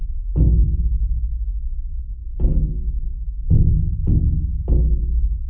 Alausai, Lithuania, heavy rain drops
Geophone on a metalic fragment of window in abandoned building. Rain drops falling...